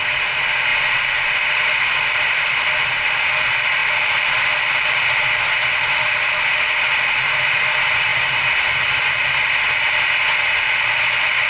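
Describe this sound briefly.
2012 Mercedes-Benz C250 Coupe driving: a steady rush of road noise that grows gradually louder.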